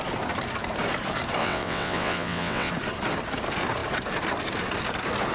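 Steady heavy rain, an even hiss with fine pattering.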